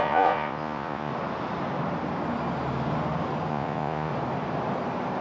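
Horn of a Type IV MAX light-rail train sounding two short toots, followed by a low, steady hum as the train starts to roll slowly.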